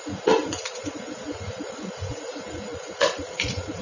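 A metal spoon clicking against a plastic measuring cup and ketchup bottle as tomato ketchup is spooned in: one sharp click about half a second in, then two lighter ones a little after three seconds.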